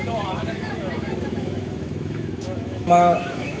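A motorcycle engine running steadily at low revs under crowd chatter, with a man's loud voice cutting in about three seconds in.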